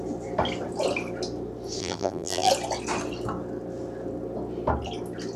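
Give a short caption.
Hot cider being ladled from a slow cooker into a mug: liquid pouring and dripping in small, irregular splashes, with light clinks of the ladle against the crock and mug. A faint steady hum runs underneath.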